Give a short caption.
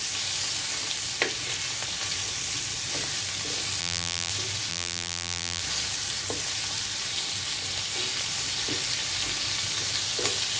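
Pigeon pieces sizzling steadily in oil in a frying pan, being lightly fried, while a spatula stirs and turns them with scattered scrapes and knocks against the pan.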